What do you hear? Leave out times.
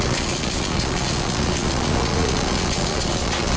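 Wire-feed (MIG) welding arc crackling and hissing steadily, without a break.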